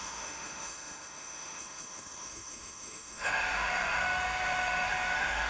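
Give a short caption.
Small milling machine's spindle running steadily with a drill bit, drilling bolt holes through a metal bearing flange.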